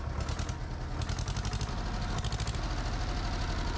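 Small agricultural tractor engine running steadily with a fast, even beat, a harsher rattle riding on it for a couple of seconds in the middle.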